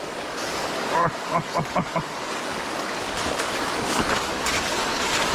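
Shallow creek water rushing over stones in a riffle, a steady hiss, with a few brief murmured syllables about a second in and scattered clicks near the end.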